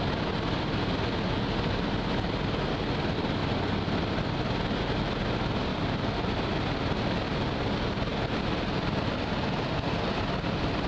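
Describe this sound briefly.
Helicopter in flight heard from on board: loud, steady engine and rotor noise mixed with rushing air.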